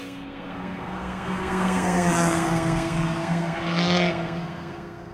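A steady engine-like hum with a low held tone. It swells over the first couple of seconds, holds, then fades out to silence shortly before the end.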